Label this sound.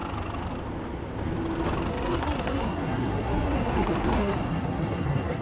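diesel locomotive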